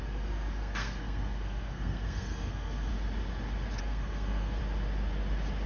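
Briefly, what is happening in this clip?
Train running through or standing at the station: a steady, heavy rumble.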